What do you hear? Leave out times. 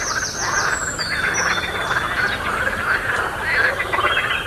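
A dense, continuous chorus of marsh frogs croaking from the water, many calls overlapping. Songbirds sing high above the chorus now and then.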